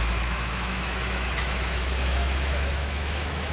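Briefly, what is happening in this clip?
Heavy diesel vehicles passing in street traffic.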